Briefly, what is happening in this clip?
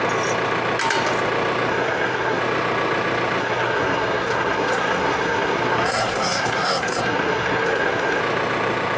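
Tractor engine running steadily behind a tractor-mounted log winch, with several sharp knocks from the winch gear.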